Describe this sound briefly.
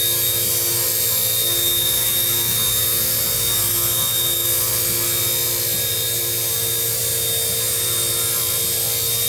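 XK K110 micro RC helicopter hovering with its brushless tail motor: a steady whine from the rotors and motors.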